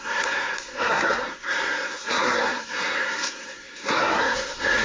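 A man breathing hard and fast, out of breath, in and out about once a second.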